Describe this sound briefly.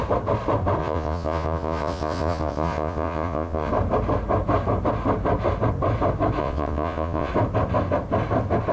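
Steam locomotive working steadily.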